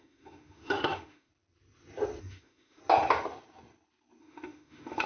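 Kitchen spice containers and a measuring spoon being handled: five short, faint knocks and clinks about a second apart.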